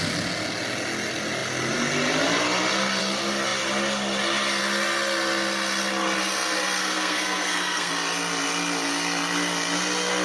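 Pro Mod pulling tractor engine running loud, revving up about two seconds in and then holding a steady high rev.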